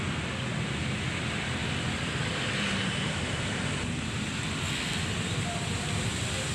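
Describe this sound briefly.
Steady rushing noise of wind on the microphone, with a low hum underneath.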